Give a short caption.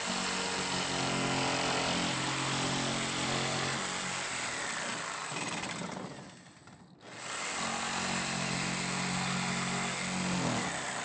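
Ridgid corded jigsaw cutting a curve in plywood, its blade running with a steady high whine.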